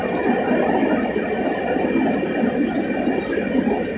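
Norfolk Southern freight train of rock cars rolling past, a steady rushing rumble of wheels on the rails.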